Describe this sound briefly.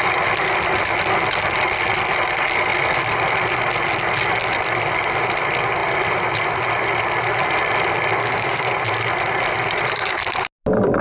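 Riding noise picked up by a camera mounted on a road bike: a steady rush of wind on the microphone and tyre noise on asphalt, with irregular clicks and knocks as the bike and mount jolt over the road surface.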